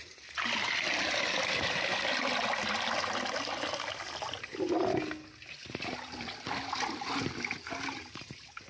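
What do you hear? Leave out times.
Hands splashing and sloshing chopped vegetable pieces in water in a steel basin, with longer steady spells of water rushing and pouring as a basin is tipped to drain.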